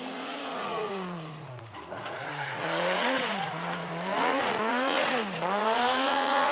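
Rally car engine at full throttle: the revs fall for a couple of seconds, then climb and drop sharply three times as it shifts up through the gears, growing louder. The sound cuts off suddenly near the end.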